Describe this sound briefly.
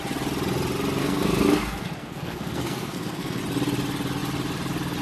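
Honda motorcycle engine of a tricycle running steadily while riding, heard from the sidecar with road and wind noise.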